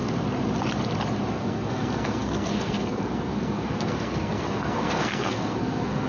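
Small fishing boat's engine running steadily at idle, with sea water washing against the hull and wind buffeting the microphone.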